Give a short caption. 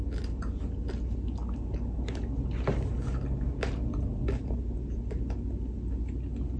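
A person chewing crispy pork lechon with the mouth close to the microphone: faint, irregular crunches of the crackling skin.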